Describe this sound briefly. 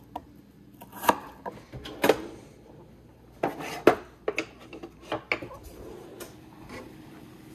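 Chef's knife cutting potatoes into fries on a wooden cutting board.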